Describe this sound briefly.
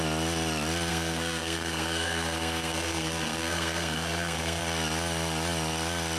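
Small gasoline engine of a CY80 mini hand tiller (cultivator) running steadily under load as its rotary tines churn the orchard soil, the engine note wavering slightly as the load changes.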